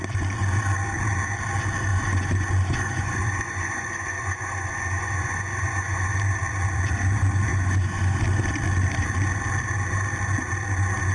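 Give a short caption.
Mountain bike rolling along a dirt singletrack, heard through a GoPro on the bike or rider: a loud, steady rumble of wind and trail vibration with scattered knocks and rattles.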